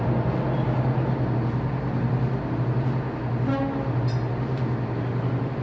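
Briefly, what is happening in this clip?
Boat engine running steadily with a low hum.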